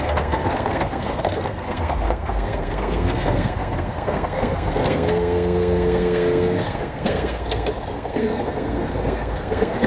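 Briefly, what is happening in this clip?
Loaded Volvo FH16 500 hp log truck and trailer descending a steep gravel track: a steady heavy rumble and rattle from the trailer, with its tyres rolling over gravel and the engine running beneath.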